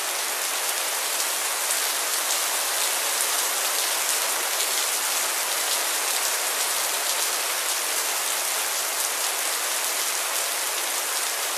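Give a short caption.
Heavy rain falling steadily: a dense, even hiss with a fine patter of drops.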